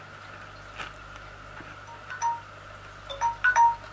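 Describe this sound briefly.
Scissors snipping.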